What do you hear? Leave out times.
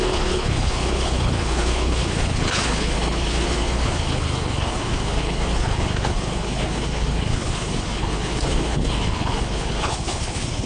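Motor scooter riding along a street, its small engine running steadily at cruising speed.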